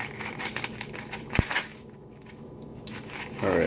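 Clear plastic candy tube being handled and opened: crinkling and clicking of the plastic, with one sharp snap about one and a half seconds in and more clicks near the end.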